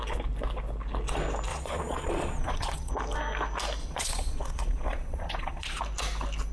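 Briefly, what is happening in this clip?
A person biting into and chewing soft steamed dumplings close to the microphone, with many irregular sharp mouth clicks and smacks.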